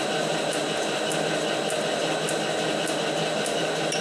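Metal lathe running steadily with the workpiece turning in the chuck, with a light tick about every 0.6 s. Near the end a faster, ringing clicking starts, about six a second.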